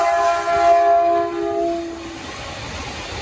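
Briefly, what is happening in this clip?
Horn of an Aurizon electric locomotive leading an empty coal train.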